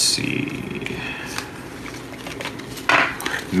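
Tarot cards being handled on a tabletop: a short sliding hiss at the start and a sharp tap about three seconds in, followed by a man's voice starting just before the end.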